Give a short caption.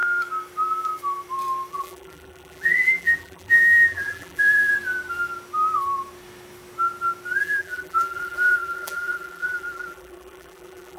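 A tune whistled in several short phrases with brief pauses between them, over a steady low hum.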